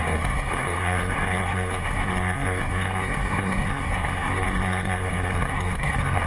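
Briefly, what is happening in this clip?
Quad bike (ATV) engine running as it drives along a rough field track, its note dropping and rising several times with the throttle, over a constant rushing noise.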